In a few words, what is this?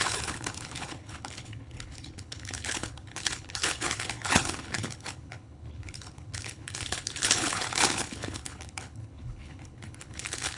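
card pack wrapper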